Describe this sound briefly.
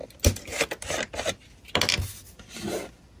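Screw cap being twisted off a plastic bottle of India ink wash: short scraping and rubbing sounds.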